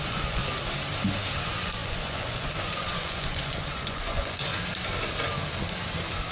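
Hot oil sizzling in a black iron kadai as rosette cookies and strands of batter fry, with sharp pops and crackles at irregular intervals, roughly one a second.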